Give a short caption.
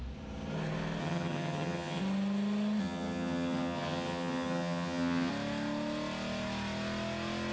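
C6 Corvette V8 on a chassis dyno making two full-throttle pulls.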